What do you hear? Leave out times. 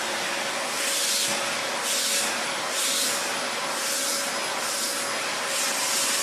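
Vacuum cleaner running steadily through a hose attachment, with a constant hum.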